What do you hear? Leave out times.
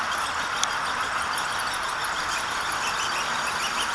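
Radio-controlled rock crawler with a stock 20-turn brushed electric motor driving slowly over rocks, a steady, even whir of motor and gears with no distinct knocks.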